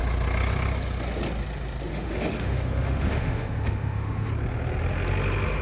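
Audi A6's 2.0 TDI (BRE) four-cylinder turbodiesel idling steadily under the open bonnet.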